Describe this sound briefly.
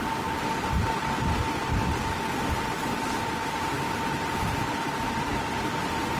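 Steady background hiss with a thin, steady high tone running under it, broken by a few soft low thumps.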